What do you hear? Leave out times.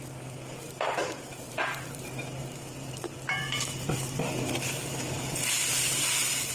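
Chicken pieces cooking in a stainless steel pot with cut potatoes and carrots being added and stirred: sizzling and bubbling, scattered clinks and knocks of a utensil against the pot, and a steady low hum.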